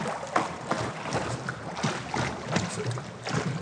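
Pool water lapping and splashing in small irregular splashes around a swimmer sculling face-down with a snorkel.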